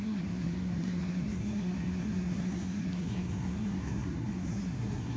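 A large engine or generator running steadily at idle: a loud, unbroken low hum with a fast, even pulse beneath it.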